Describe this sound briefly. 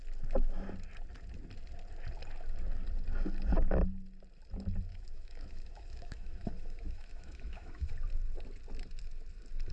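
Underwater ambience: water moving and gurgling.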